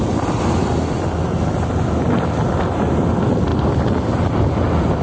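Wind buffeting the microphone on a moving motorboat, over the steady run of the boat and the rush of its churning wake.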